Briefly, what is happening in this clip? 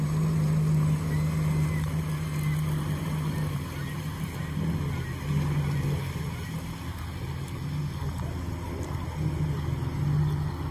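Tugboat's diesel engines running with a low, steady drone that grows louder as the tug comes closer.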